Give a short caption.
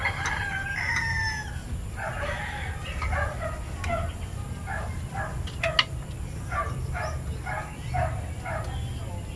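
Bird calls in the background.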